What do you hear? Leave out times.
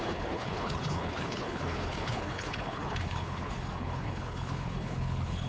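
Miniature-railway carriages rolling past on 7¼-inch gauge track, the wheels rumbling and clicking over the rail joints.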